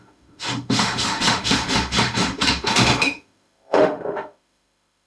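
Quick run of rasping clicks as a tracer unit is twisted on the airsoft gun's threaded muzzle, lasting about three seconds, then a single sharp knock as it is set down on the table about four seconds in.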